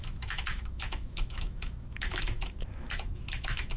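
Typing on a computer keyboard: short runs of keystrokes with brief pauses between them, over a faint steady low hum.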